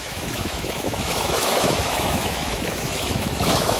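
Small sea waves washing over shoreline rocks, with wind on the microphone. The wash swells a little about a second in.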